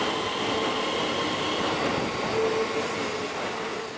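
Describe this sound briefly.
Keikyu N1000 series train pulling away, its Siemens IGBT inverter and traction motors whining.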